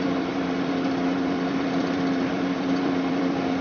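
A steady machine hum holding one low pitch, with a light hiss over it and no change in level.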